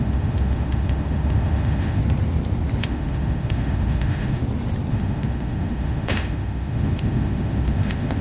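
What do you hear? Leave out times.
Wood campfire of stacked logs burning, with a steady low rumble of flame and scattered sharp crackles and pops from the wood.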